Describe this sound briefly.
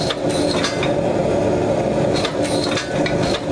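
Hydraulic forging press's power unit running with a steady hum.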